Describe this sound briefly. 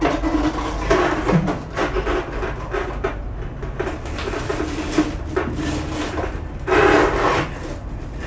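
Rustling and scraping from hands rummaging in a fridge's small freezer compartment, with a few sharp knocks and clicks.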